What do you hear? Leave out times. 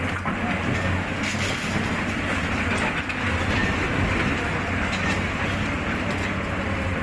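Diesel engines of several tracked hydraulic excavators running steadily while they demolish concrete buildings, with repeated crunching and clattering of breaking masonry and falling rubble.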